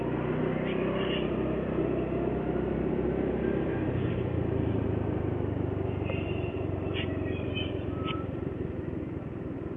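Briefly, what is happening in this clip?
Motorcycle engine running steadily under way, with road and wind noise.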